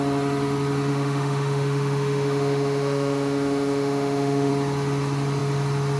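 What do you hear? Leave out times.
A ship's electro-hydraulic steering gear running, its pumps giving a steady machine hum as the hydraulic rams slide through the tiller and swing the rudder stock.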